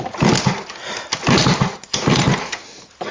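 Kick-starter of a Barton Falcon scooter's 1PE40QMB two-stroke engine kicked three times, about a second apart, each stroke a mechanical thunk as the engine turns over. The engine spins without compression because the spark plug is out for a spark test.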